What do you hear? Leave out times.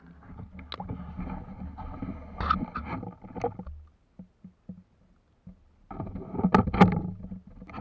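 Water splashing and sloshing in shallow water, in two rough bursts.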